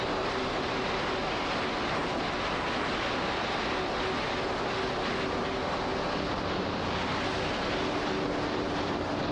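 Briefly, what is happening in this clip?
Yamaha GP1800R SVHO jet ski's supercharged engine running steadily at speed, a constant drone under heavy rushing wind and water noise on the camera's microphone.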